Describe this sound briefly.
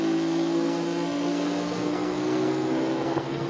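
Evinrude E-TEC 250 outboard, a two-stroke V6, driving a rigid inflatable boat.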